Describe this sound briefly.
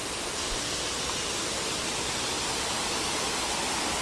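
Waterfall splashing down over rocks into a pool.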